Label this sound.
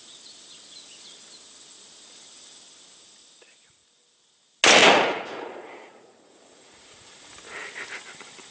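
rifle shot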